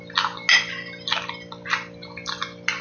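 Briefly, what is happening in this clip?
Eating sounds: a spoon and fork clicking and scraping against a plate, mixed with chewing.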